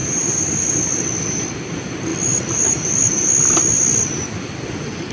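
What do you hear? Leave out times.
Crickets chirring in a high, steady trill that breaks off and starts again in bouts, over a low rumbling background noise.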